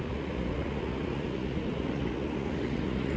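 Steady rush of surf washing up over the sand, with wind buffeting the action camera's microphone.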